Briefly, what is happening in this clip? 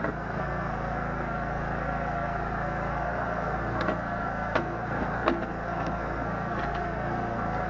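Small 9 hp engine of a towable backhoe running steadily while it drives the hydraulic digging arm. A few sharp knocks come through as the bucket works in stony soil.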